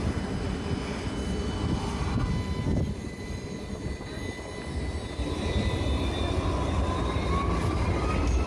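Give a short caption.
Alstom Citadis light rail tram passing close by: low rumble of steel wheels on the rails that builds and stays loud.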